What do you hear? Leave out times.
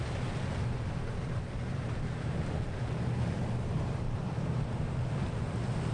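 Large diesel farm machine running steadily under load: a constant low engine hum under an even hiss of machinery noise.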